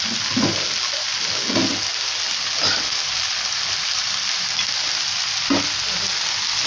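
Shredded cabbage and potatoes sizzling steadily in a frying pan on the gas flame, with a few soft knocks against the pan, the clearest about five and a half seconds in.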